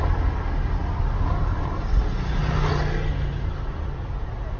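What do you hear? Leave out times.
City street traffic ambience: a steady rumble of vehicle engines and road noise, swelling a little now and then as vehicles pass.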